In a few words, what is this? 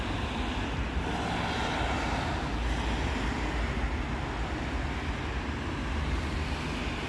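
road traffic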